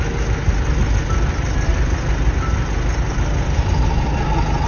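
Steady low rumble of a running engine, even throughout with no sudden sounds.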